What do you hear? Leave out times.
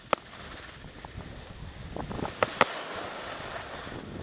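Skis sliding and scraping over packed snow, with wind noise on the microphone.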